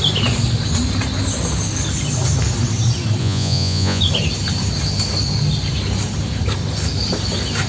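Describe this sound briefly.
Steady high-pitched insect buzzing over a low rumble.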